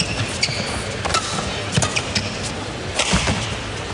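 Badminton rackets striking a shuttlecock in a rally: several sharp hits, roughly a second apart, with short squeaks of shoes on the court between them.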